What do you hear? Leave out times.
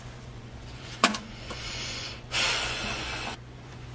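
Plastic clothes hangers clicking and scraping on a closet rod as clothes are pushed along, a scattering of light clicks over a steady low hum.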